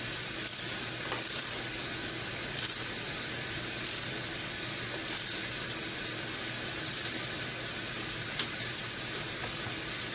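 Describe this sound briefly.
A ratchet tool clicks in about eight short bursts at irregular intervals as the terminal nuts of a boiler's electric heating element are tightened. A faint steady hum runs underneath.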